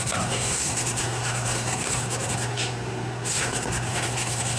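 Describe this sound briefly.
Paintbrush scrubbing soapy leak-test solution over the cast-iron deck of a Ford Model A engine block: quick, wet, scratchy brush strokes with two short pauses.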